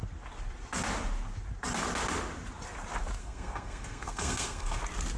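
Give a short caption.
Paintball markers firing.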